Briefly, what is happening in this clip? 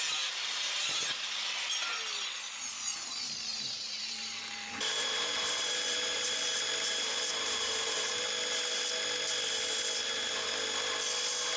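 Angle grinder's abrasive disc cutting through a piece of steel, throwing sparks.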